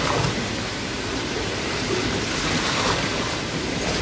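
Water pouring and splashing into a tub of water that holds a plastic crate of lobsters, as it is scooped up and poured over them again, with a few stronger splashes.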